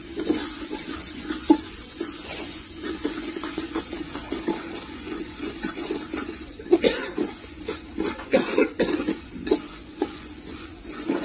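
A metal ladle stirring and scraping cooking chicken curry in an aluminium pot over a wood fire, with scattered knocks of the ladle against the pot, most of them in the second half, over a steady high hiss.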